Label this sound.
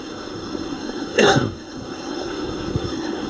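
cough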